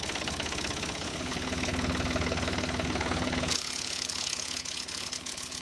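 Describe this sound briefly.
Ford 555 backhoe's diesel engine starting almost at once and running steadily, its fuel system freshly bled of air after a filter change.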